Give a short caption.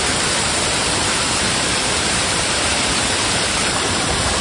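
Waterfall: the steady rush of falling water, even and unbroken throughout.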